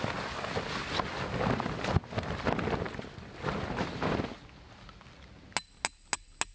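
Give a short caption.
Heavy tent fabric rustling and flapping as it is shaken out and spread on the ground.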